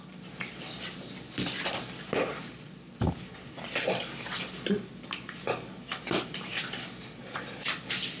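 Hands slapping, clapping and brushing against each other and the body while signing in sign language, heard as scattered short slaps and clicks, the sharpest about two seconds in, along with wet mouth and lip smacks from the signer.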